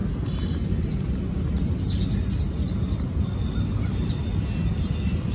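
Small birds chirping in several quick runs of short, high, falling notes, over a steady low rumble of wind on the microphone.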